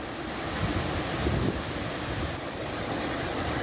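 Hurricane wind and rain, a steady loud rushing noise as the gusts thrash the trees.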